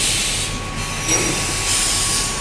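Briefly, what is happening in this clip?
CNC lathe running for a turning job on a camshaft.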